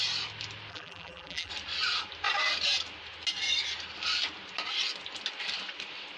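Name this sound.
spoon stirring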